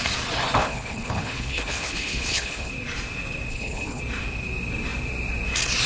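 A steady, high-pitched cricket-like trill runs under a thin steady tone, with a few soft rustles as book pages are turned, one near the start and again near the end.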